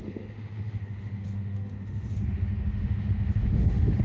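A low, steady engine hum over a rumble, growing louder towards the end.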